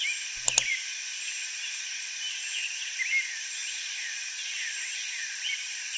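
Night-time insect ambience: crickets chirping steadily at about four chirps a second, with scattered short higher chirps over a constant high hiss. There is one light click just under a second in.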